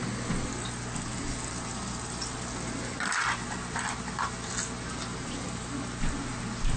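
Mbu puffer crushing an apple snail's shell in its beak: one sharp loud crack a little over two and a half seconds in, then several smaller crunches spread over the following seconds.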